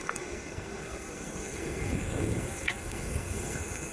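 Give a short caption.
Canoe moving quietly on calm water: a faint low rumble of water and air.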